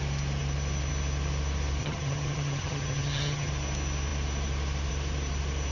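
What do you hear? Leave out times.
Fishing boat's inboard engine running steadily with a low drone.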